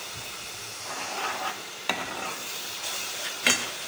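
Spoon stirring a masala of garlic-ginger paste and ground spices frying in oil in a metal pot: a steady sizzle with the spoon scraping, and two sharp knocks about two seconds in and near the end. The masala is being fried (bhuna) to cook off the raw garlic-ginger smell.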